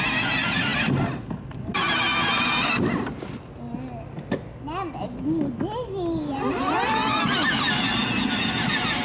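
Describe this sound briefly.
Battery-powered ride-on toy UTV driving.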